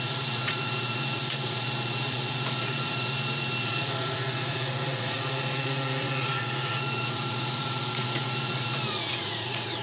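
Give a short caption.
Table saw switched on and run while small pieces are cut for the seat's corner braces, with passages of heavier noise as the blade cuts.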